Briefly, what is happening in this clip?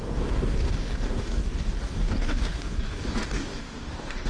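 Wind buffeting a chest-mounted camera microphone over the rumble of mountain bike tyres running fast down a grassy descent, with occasional knocks and rattles from the bike.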